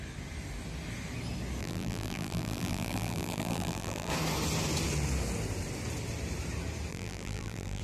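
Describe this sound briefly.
Road traffic: a steady low rumble.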